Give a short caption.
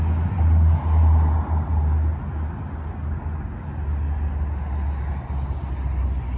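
A car passing along the street.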